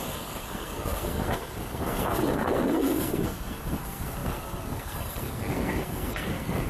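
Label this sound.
RC plane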